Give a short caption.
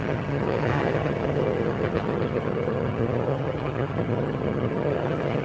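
Engine of the vehicle towing a sofa-sled on a rope, running at a fairly steady speed while pulling.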